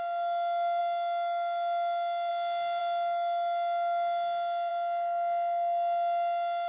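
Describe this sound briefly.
Federal Signal STH-10 mechanical outdoor warning siren sounding one steady, unwavering tone at full speed during its weekly test.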